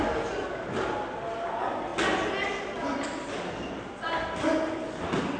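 Boxing gloves landing on an opponent with a few sharp thuds during a professional bout, under the voices of spectators and corners.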